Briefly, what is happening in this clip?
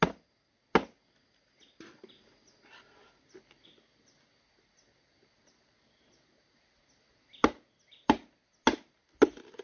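Repeated chopping with a blade.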